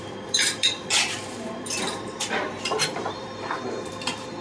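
Crushed ice being scooped and dropped into a cocktail glass, with a louder scrape and rush of ice about half a second in, then a run of light clinks of metal bar tools against glass and steel.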